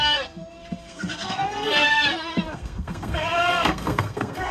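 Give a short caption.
Goats bleating repeatedly: about four long, wavering calls, several voices overlapping.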